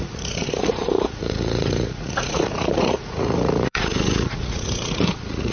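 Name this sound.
cat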